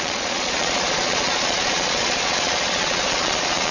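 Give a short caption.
Sawmill band saw running loudly and steadily, its blade cutting through a dry, years-old log, with the machine's hum and mechanical rattle throughout.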